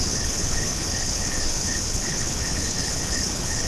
Forest Morning #2
Stereo field recording taken at 6:15AM deep in the woods of rural North Carolina on the eastern seaboard of the United States. Largely free of human sounds.